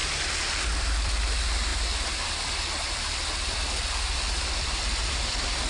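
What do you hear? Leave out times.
Muddy floodwater rushing down a rough gravel street.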